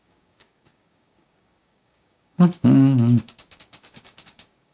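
Light plastic clicks as a dropper bottle of e-liquid is squeezed and worked against a Kayfun clone atomizer's tank while filling it. About two and a half seconds in there is a short hummed note, then a quick run of clicks.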